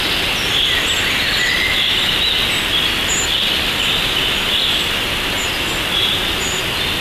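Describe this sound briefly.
Forest songbirds chirping and singing, many short high notes over a steady background hiss, as picked up by a nest webcam's microphone.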